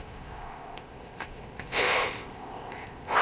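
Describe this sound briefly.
A man breathing out heavily.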